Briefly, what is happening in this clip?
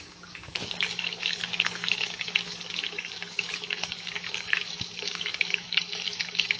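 Breaded chicken pieces frying in hot oil in a nonstick pan, a steady sizzle full of small crackles and occasional sharper pops.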